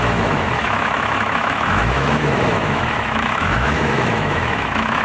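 First-gen Dodge Cummins 5.9-litre inline-six turbo diesel running with the hood open, its revs rising and falling about three times. The engine is freshly fitted with an aftermarket fuel pin and 3200 rpm governor spring.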